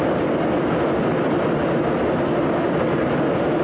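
Steady in-flight noise heard from inside a tanker aircraft: an even, unchanging rush of airflow and jet engine drone.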